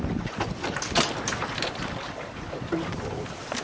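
Wind rushing over the microphone aboard a small sailboat turning through a tack, with water moving along the hull. A few sharp ticks sound over it.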